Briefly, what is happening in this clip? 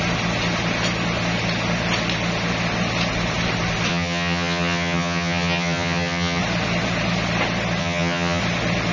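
Sawmill machinery running.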